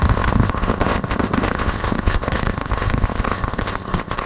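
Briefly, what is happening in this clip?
Loud, steady wind and rolling noise on a bicycle-mounted camera's microphone while riding on a paved path, with many small rattles and knocks throughout.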